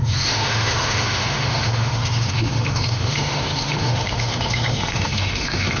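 Fish pieces sizzling in hot oil in a frying pan: the hiss starts suddenly about half a second in as the first piece goes in, with spattering crackles that grow denser toward the end.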